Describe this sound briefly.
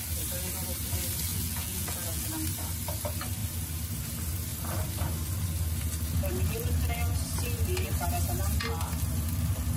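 Garlic, onion, chili and small fish sizzling in hot oil in a non-stick pan, stirred with a wooden spatula.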